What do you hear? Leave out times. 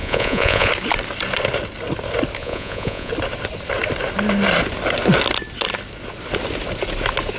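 Paraglider landing into bushes and a tree.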